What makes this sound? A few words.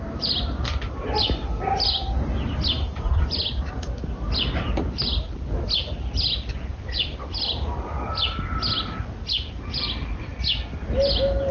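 bird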